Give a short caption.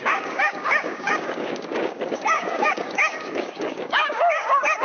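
A black-and-tan terrier barking over and over in short barks, demanding a ball held up out of its reach, with people talking in the background.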